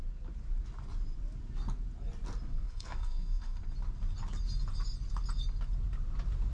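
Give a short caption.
Maruti Suzuki Ciaz heard from inside the cabin: a steady low engine and road rumble at crawling speed.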